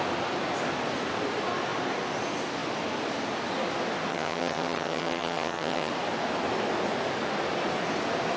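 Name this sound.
city ambience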